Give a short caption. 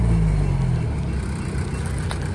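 Kubota combine harvester's diesel engine running at steady revs.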